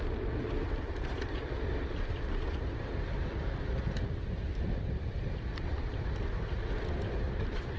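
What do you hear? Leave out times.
Wind buffeting the microphone of a GoPro Hero 8 carried on a moving e-bike: a steady low rumble, with faint light ticks and rattles over it.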